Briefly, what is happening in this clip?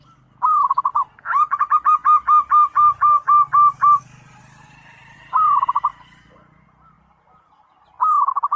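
Zebra dove (perkutut) singing loudly.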